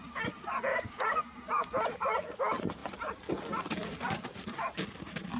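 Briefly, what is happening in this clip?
Hunting dogs barking and yelping rapidly and without pause, the barks overlapping.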